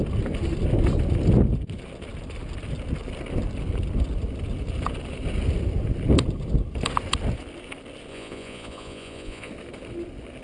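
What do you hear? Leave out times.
Mountain bike rolling fast down a rocky dirt singletrack, heard through a body-mounted action camera: tyres running over dirt and loose stones, wind rumbling on the microphone, and the odd sharp click or rattle from the bike.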